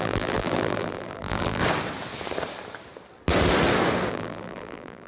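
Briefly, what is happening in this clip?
Katan 'Event box' 228-shot firework cake firing.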